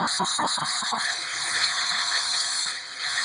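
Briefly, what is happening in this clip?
Milwaukee Road 261, a 4-8-4 steam locomotive, pulling away with its cylinder cocks open: loud steam hiss that swells and dips in a slow rhythm with the drivers.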